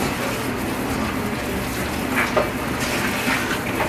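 Kitchen faucet running into a stainless steel sink, the stream splashing over raw meat as it is rinsed and turned by gloved hands, with a few brief louder splashes about halfway through and near the end.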